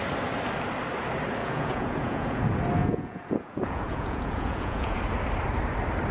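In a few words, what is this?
wind noise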